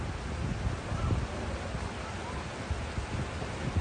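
Floodwater torrent rushing through a street, a loud, steady roar of churning water with rumbling lows.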